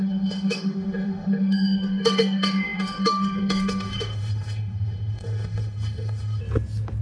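Cowbells on grazing cows clanking irregularly, busiest around the middle and thinning out in the second half, over a steady low hum that drops in pitch about halfway through.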